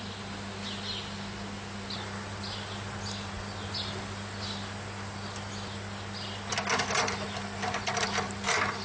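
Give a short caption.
Small birds chirping over and over above a steady low hum.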